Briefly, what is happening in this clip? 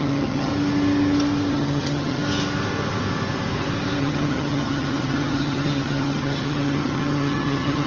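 Steady mechanical hum of machinery in a factory hall.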